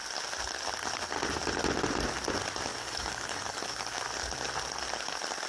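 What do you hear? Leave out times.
Aerial firework shells bursting, heard as a string of sharp bangs over a constant crackling hiss.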